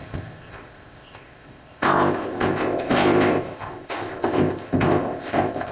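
A hood scoop being set down on a car's cut-out hood and shifted into place. About one and a half seconds in, a run of loud scrapes and knocks begins as it slides and bumps against the hood.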